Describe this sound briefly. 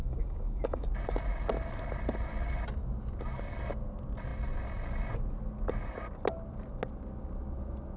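Road noise inside a moving car: a steady low rumble of engine and tyres.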